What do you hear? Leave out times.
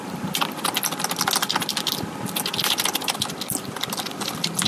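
Close-miked eating.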